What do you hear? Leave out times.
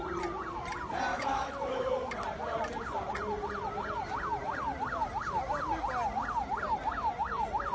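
A siren sounding.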